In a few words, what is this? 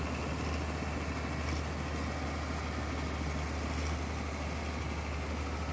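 combine harvester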